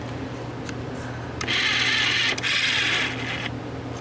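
Handling noise from a sheet of stickers being held and moved: two short rustles in the second half, over a faint steady hum.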